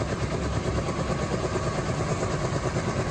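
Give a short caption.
Kaman K-MAX intermeshing-rotor helicopter flying slowly with an air-conditioning unit slung on a long line: a steady, rapid rotor chop under a steady turbine whine.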